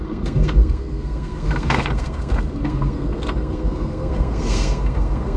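Electric forklift heard from inside its cab: a steady low hum with scattered clicks and knocks, and a short hiss about four and a half seconds in.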